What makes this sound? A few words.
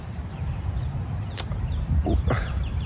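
wind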